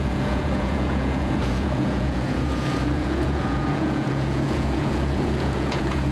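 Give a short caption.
Amphibious excavator's diesel engine running steadily under load as the machine digs with its boom and bucket, with a few faint knocks.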